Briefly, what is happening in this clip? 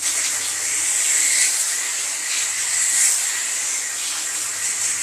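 Garden hose spray wand spraying water from inside an outdoor air-conditioner condenser out through its coil fins.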